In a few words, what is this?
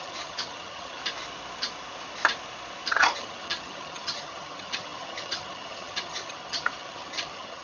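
clock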